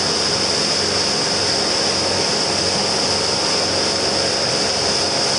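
Motorboat running at speed: a steady engine drone mixed with the rush of water churned up in its wake.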